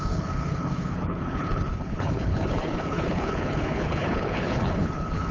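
A ferry's engine running steadily under way, a low drone with a thin, steady whine above it, over the rushing hiss of water churned along the hull.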